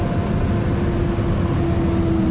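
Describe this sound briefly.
A John Deere tractor's diesel engine running steadily.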